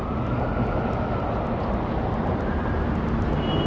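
Night-time city ambience: a low, steady traffic rumble with a siren-like tone that rises over the first second, holds, then fades.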